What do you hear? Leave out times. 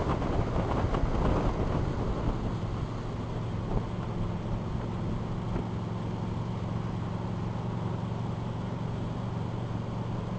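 Tow boat's engine running steadily under way.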